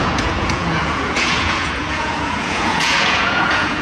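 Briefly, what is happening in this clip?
Ice hockey play in an arena: skates scraping the ice and sticks clacking on the puck.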